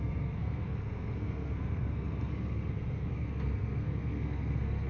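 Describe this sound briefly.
Farm tractor's diesel engine heard inside the cab, working under load while towing a stuck tractor out of a soft field.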